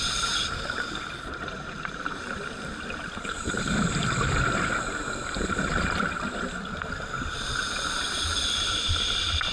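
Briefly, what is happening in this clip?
Scuba regulator breathing, heard through an underwater camera housing.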